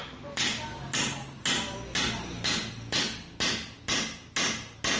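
Hammer driving a nail into a 2x2 wooden upright, fixing it to the wall: about ten sharp, even blows at roughly two a second.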